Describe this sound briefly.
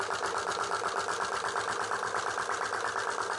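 Model two-cylinder V flame-licker (vacuum) engine running steadily, with a rapid, even beat.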